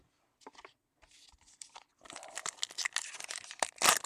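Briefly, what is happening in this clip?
Foil trading-card pack wrapper being torn open and crinkled by hand: a few faint crinkles.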